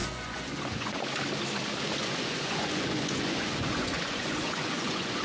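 Shallow stream water running steadily over a stony, leaf-covered path, with a few faint footsteps.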